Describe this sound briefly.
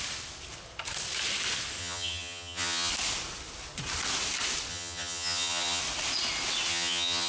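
Dry leaf litter being swept and scraped aside with a long branch, in repeated rustling strokes.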